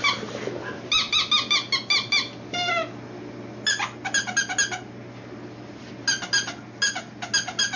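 Plush squeaky dog toy squeaking as Chihuahua puppies chew and tug on it: three quick runs of short, high squeaks of the same pitch, with a single lower, falling squeak about two and a half seconds in.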